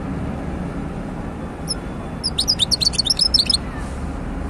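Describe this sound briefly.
A caged European goldfinch singing: short bursts of rapid, high twittering, about seven phrases with pauses between them.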